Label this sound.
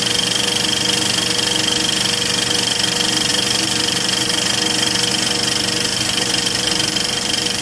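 drone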